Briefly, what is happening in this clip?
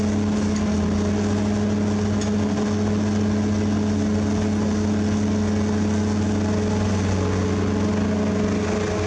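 Heavy diesel engine of a Caterpillar 336D hydraulic excavator running hard and steadily as it digs and loads a dump truck. Its note dips slightly now and then, with a few faint knocks.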